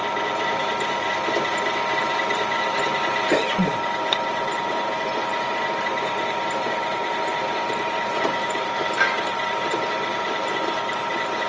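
Bench drill press motor running steadily with no load, a constant hum with several whining tones. A few light knocks come and go over it.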